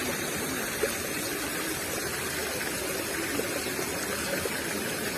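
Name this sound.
running water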